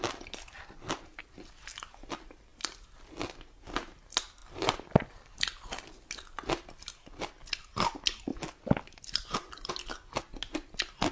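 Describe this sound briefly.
Close-miked biting and chewing of soft, sticky frozen green barley ice balls.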